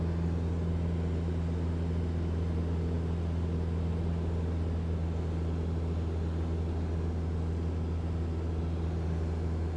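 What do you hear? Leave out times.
Robin DR400 light aircraft's piston engine and propeller running steadily in flight, heard from inside the cockpit as an even, low drone.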